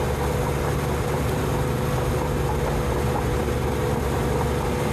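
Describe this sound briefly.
Komatsu D53P bulldozer's diesel engine running steadily under a constant load, with a steady whine.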